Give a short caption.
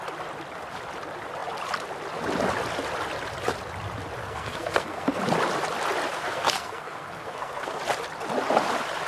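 Gila River running steadily over a shallow rocky riffle.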